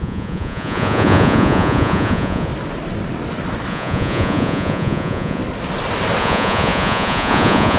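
Surf washing onto a beach, a steady wash that swells about half a second in and again near the end.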